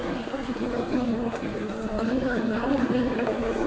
cologne, museum ludwig, media works - cologne, museum ludwig, kutlug Ataman - media installation
media works at the contemporary art museum ludwig in cologne